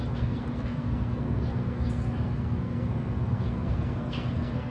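Electric streetcar rolling slowly on its rails: a steady low hum and rumble, with short high bird chirps now and then.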